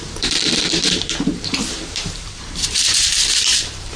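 Two bursts of rapid clicking and rattling from plastic Big Dipper candy bottles being picked up and handled, the first shortly after the start and the second about three seconds in.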